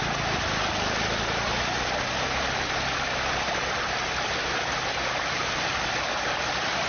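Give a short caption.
Water rushing and swirling steadily down a whirlpool vortex.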